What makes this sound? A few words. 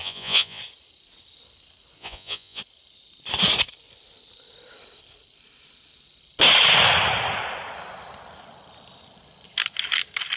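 rifle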